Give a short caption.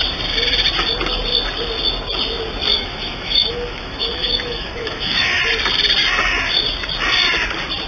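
Blue tits giving repeated harsh alarm calls in irregular bursts: agitated parent birds scolding a predator at their nest box.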